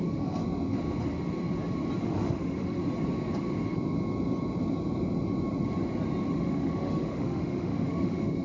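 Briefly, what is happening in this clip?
Cabin noise inside an Airbus A320neo descending on approach: a steady low rumble of jet engines and airflow with a faint, unchanging high whine.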